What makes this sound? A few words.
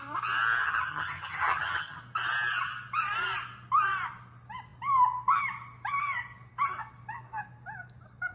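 chimpanzee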